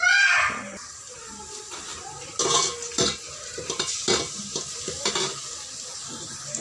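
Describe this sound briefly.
A spatula stirring and scraping in a pan of onions, spices and cashews frying in ghee and coconut oil, with light sizzling and repeated short scrapes and knocks against the pan.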